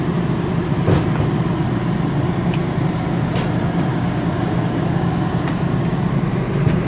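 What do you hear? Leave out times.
A steady low mechanical hum.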